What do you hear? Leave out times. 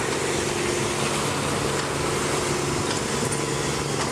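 Fishing boat's inboard engine running steadily, a constant hum with its propeller churning the water at the stern.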